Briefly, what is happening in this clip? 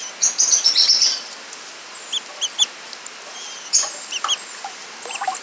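Cayuga ducklings peeping in short, high chirps scattered throughout, with water splashing now and then as a duckling paddles in a plastic tub.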